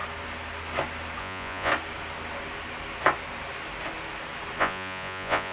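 Kitchen knife cutting food by hand, its blade knocking down onto the board about five times at irregular intervals roughly a second apart, over a faint low hum.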